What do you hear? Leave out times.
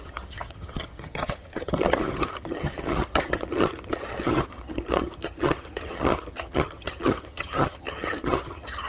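Close-up crunching of a block of ice dusted with matcha powder being bitten and chewed. Dense, continuous crisp cracks and crunches, bite after bite.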